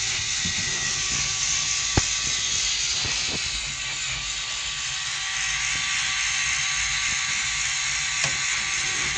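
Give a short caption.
Lego Technic Power Functions electric motors whirring as they drive the plastic gears and mechanisms of a Lego bucket wheel excavator model, with a steady clicking gear clatter. The whine changes in pitch and strength a few times as motors are switched, with a few sharp clicks.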